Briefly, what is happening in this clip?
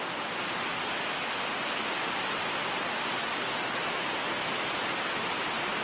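Heavy rain pouring down in a thunderstorm, a dense, steady hiss.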